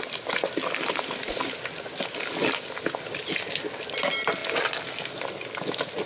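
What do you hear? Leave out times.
Thick chicken-and-peanut-butter sauce boiling in a metal pot, with many small irregular pops and plops of bursting bubbles, while a wooden spoon stirs through it.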